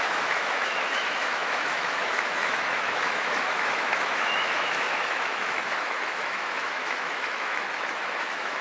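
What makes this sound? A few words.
crowd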